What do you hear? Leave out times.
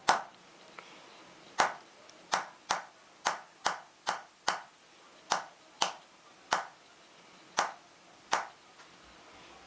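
Small hammer tapping a steel engraving chisel into a silver plate set in pitch.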